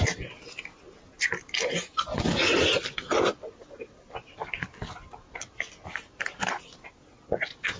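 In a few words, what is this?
chewing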